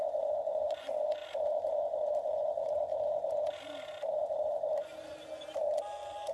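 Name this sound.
toy excavator motor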